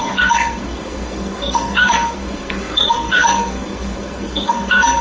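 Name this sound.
chime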